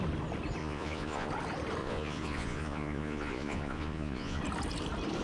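Steady wash of water and wind noise on the microphone, with no distinct event standing out.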